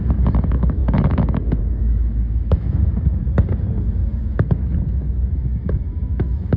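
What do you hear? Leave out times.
Fireworks display: aerial shells bursting in a rapid string of sharp bangs, with bursts of crackling among them, over a steady low rumble.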